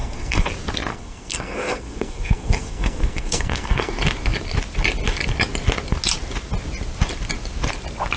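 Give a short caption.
A person chewing and biting a glazed donut with whipped cream and blueberries, close to the microphone: wet chewing with many short sharp clicks and smacks.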